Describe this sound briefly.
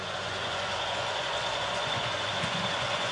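HO-scale Proto 2000 E7A model diesel locomotive running with its QSI sound decoder playing a steady diesel engine sound, mixed with the rolling of the model train on the track. It grows gradually louder as the train approaches.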